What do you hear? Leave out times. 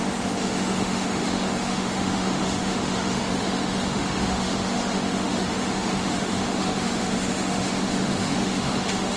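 Aquarium pumps and filtration running: a steady hum over a constant wash of moving water.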